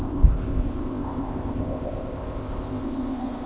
A fourth infiltration tunnel was discovered on 3 March 1990, north of Haean town in the former Punchbowl battlefield. The tunnel's dimensions are 2 by 2 m (7 by 7 feet), and it is 145 metres (476 ft) deep.
1. Water dripping within the tunnel 2. Narrow gauge railway cart inside the tunnel 3. Propaganda broadcast heard braodcasting from North Korea into the Punchbowl Valley